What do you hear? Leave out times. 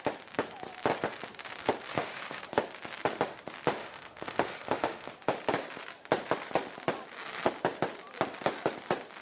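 Aerial fireworks going off in a fast, unbroken barrage.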